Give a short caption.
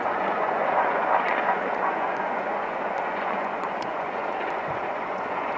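LMS Jubilee class three-cylinder 4-6-0 steam locomotive working a train in the distance.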